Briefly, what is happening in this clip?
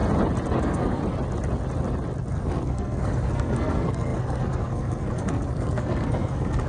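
Motorcycle engine running steadily at highway cruising speed, with a constant low drone and wind rushing over the microphone.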